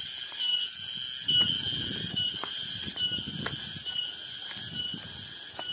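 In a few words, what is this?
cicada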